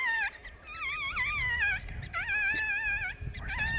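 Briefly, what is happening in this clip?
Coyotes howling and yipping, several voices overlapping in wavering, pitch-bending calls that come in runs with short breaks between them.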